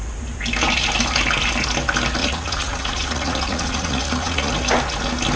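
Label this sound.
running water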